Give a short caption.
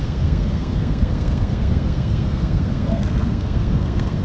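Wind buffeting the camera's microphone: a steady, low, rumbling rush.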